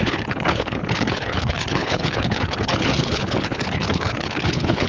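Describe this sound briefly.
Wind buffeting the microphone over the steady running noise of a moving car, tyres and engine blended into one rush.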